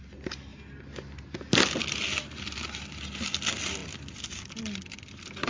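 Paper or plastic cookie packaging crinkling as it is handled, with scattered crackles and one loud rustle about one and a half seconds in.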